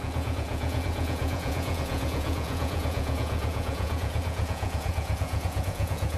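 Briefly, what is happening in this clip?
Laverda Diamante's parallel-twin engine idling steadily.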